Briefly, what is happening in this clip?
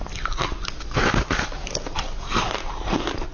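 Close-miked crunching of a block of flavoured ice being bitten and chewed, a dense run of crisp cracks and crackles as the ice breaks between the teeth.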